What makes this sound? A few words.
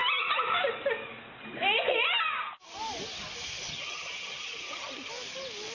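people laughing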